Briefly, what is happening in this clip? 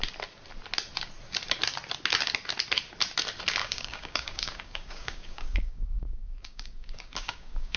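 Hand tools and small hardware being handled: a busy, irregular clatter of sharp clicks and taps.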